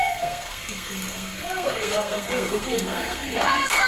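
Pakoras sizzling as they deep-fry in a pan of hot oil, a steady hiss, with voices talking over it that grow louder near the end.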